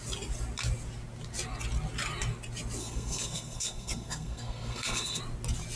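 Trading cards being handled and sorted by hand: soft clicks and taps of card edges against each other and the table, with two sharper clicks about a second in and about five seconds in, over a low steady hum.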